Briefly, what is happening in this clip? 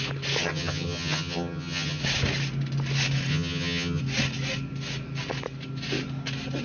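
Feet and bodies scuffing and thudding on a trampoline mat during grappling: many short rubbing scrapes and knocks, over a steady low hum.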